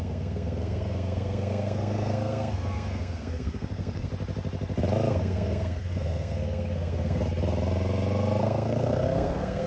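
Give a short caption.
Yamaha YZF-R25's parallel-twin engine running through an aftermarket Tiger exhaust while riding. The revs climb and drop several times as it accelerates and eases off.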